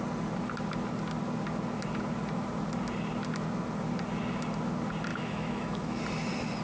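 Glass marbles giving faint, irregular clicks as they knock against each other and the rotating wooden cam of a homemade rotary marble lift, over a steady low hum.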